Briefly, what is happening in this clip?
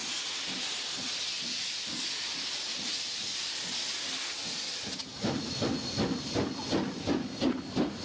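Steam locomotive 1271, a Ja-class 4-8-2, leaving a station.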